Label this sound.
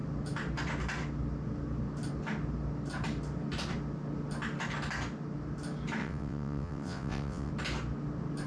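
clicks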